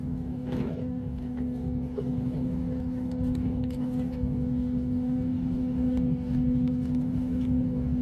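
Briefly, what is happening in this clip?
Peterbilt rollback tow truck's diesel engine idling steadily with a constant low hum.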